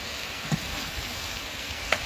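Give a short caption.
Long-handled shovel digging into stony earth.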